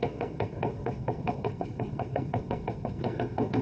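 Soft pastel stick stroked quickly back and forth on textured paper clipped to a wooden easel board: a rhythmic run of short, quiet scratchy taps, about six a second, as dark color is hatched in.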